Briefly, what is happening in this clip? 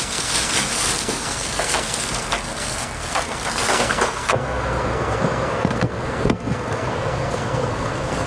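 Food-stall kitchen noise: gloved hands rustling through shredded cabbage and sliced onion.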